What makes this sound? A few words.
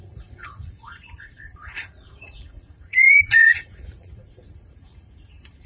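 shama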